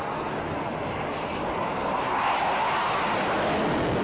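Military jet flying past: a loud, continuous rushing engine noise that swells about halfway through, with a deep rumble building near the end.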